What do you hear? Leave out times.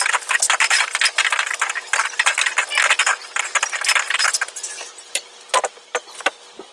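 Light metallic jingling and rattling of curtain rod hardware as a curtain is handled at its rod.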